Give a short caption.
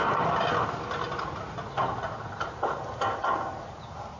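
Pliers pulling an embedded staple out of a wooden fence.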